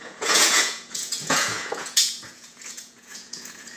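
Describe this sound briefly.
Crackling and crunching of garlic cloves being worked by hand.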